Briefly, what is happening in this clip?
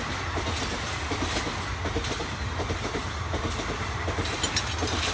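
Indian Railways WAP-7 electric locomotive and ICF passenger coaches passing at about 110 km/h. A horn note sounds as the train approaches.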